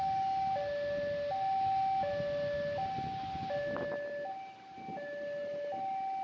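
Railway level-crossing warning alarm sounding, a steady alternation of a higher and a lower tone, each held about three-quarters of a second, the signal that a train is approaching. A low rumble of road traffic lies beneath it.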